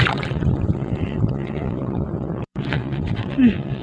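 Shallow seawater sloshing and splashing around someone wading and groping by hand for shellfish, with a sharp splash just after the start. The sound cuts out for an instant near the end.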